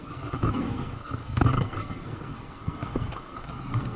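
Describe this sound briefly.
Footsteps and body-camera handling noise on a dirt bank.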